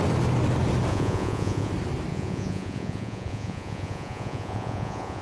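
A car driving past on the bridge, its engine and tyre noise fading steadily as it moves away.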